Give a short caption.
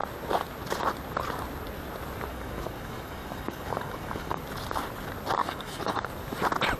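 Footsteps crunching irregularly through thin snow over grass: a walker and a dog on a leash, the paws sometimes breaking through the snow.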